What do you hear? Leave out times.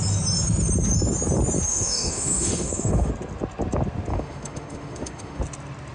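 Garbage truck working.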